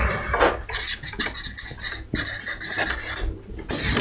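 Marker pen scratching across flip chart paper in a run of short strokes, from about a second in, with a brief pause near the end before more writing.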